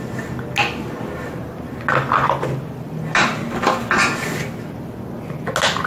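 Plastic popsicle-mould tops being pressed onto their cups: a series of light clicks and taps, a second or so apart, over a quiet room.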